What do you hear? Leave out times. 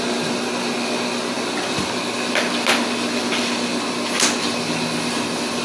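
Steady low room hum, with a few sharp taps and clicks.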